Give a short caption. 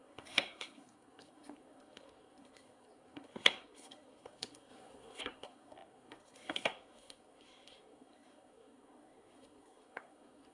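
Kitchen knife cutting carrot slices on a wooden cutting board.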